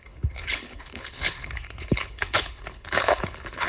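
Foil wrapper of a trading card pack crinkling in irregular crackles as it is torn open and pulled apart.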